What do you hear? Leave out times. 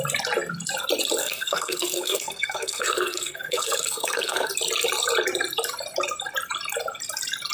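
Small waterfall spillway pouring into a koi pond, splashing and trickling onto the water surface.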